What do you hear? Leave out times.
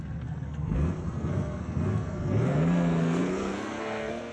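Mercedes OM606 inline-six diesel in a Jeep Cherokee XJ working under load on a climb. It runs with a low rumble.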